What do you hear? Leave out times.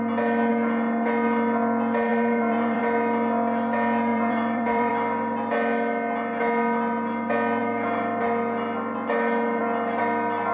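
A festive peal of six church bells, struck over and over in quick, overlapping strokes so that their tones ring on into one another.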